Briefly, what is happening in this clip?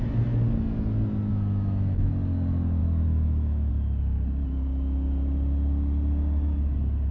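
Triumph Tiger 850 Sport's inline three-cylinder engine heard from the rider's seat, its revs rising and falling again and again through gear changes, accelerating and slowing for bends.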